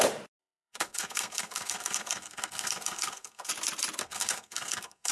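Typing on a typewriter-style keyboard: quick, irregular key clicks in runs, several a second, with short pauses between the runs.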